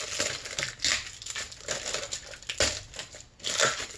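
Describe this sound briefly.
Wrapping crinkling and rustling as it is handled and pulled out of powder-coated two-stroke snowmobile cylinders, with a few sharper crackles along the way.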